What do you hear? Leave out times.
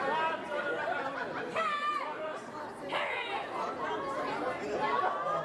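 Crowd of people talking at once, many overlapping voices.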